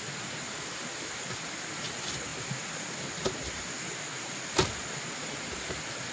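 Thin split-bamboo strips rustling and knocking lightly against a bamboo post as they are handled, with a sharper knock about three and a half seconds in and the loudest one near five seconds, over a steady high hiss.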